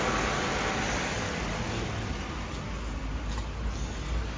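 Car engine idling: a low, steady rumble.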